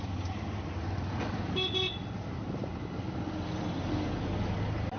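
Auto-rickshaw engine running with a steady low drone in street traffic, heard from inside the open cab. About two seconds in, a vehicle horn gives two short toots.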